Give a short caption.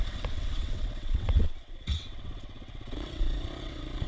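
Dirt bike engine running at low speed through a rocky creek crossing, its note rising and falling as the rider works the throttle, with water splashing and rocks clattering under the tyres.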